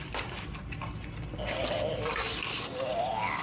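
A small cardboard box of shiny pink planner binding discs being opened, with a few sharp clicks, then the discs clinking and rattling together as they come out of the box.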